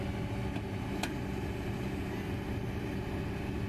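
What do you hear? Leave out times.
Heavy diesel engines running steadily: a Kobelco SK200 excavator driving up onto a self-loader truck's tilted deck, with the truck's engine also running.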